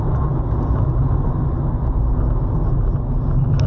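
Steady low rumble of road and engine noise inside a moving car, picked up by a windscreen dashcam, with one short click near the end.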